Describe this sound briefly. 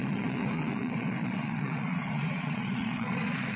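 Motorcycle engines running steadily as they ride through flood water, over an even wash of water noise.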